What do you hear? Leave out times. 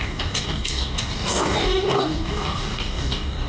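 Close-up mouth sounds of someone chewing cooked octopus: a run of wet smacking and clicking.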